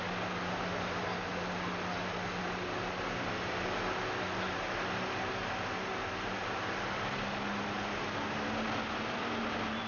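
Cummins diesel engine of a first-generation Dodge Ram pulling truck idling steadily while hooked to the sled. Its pitch creeps up slightly near the end as the truck eases forward against the chain.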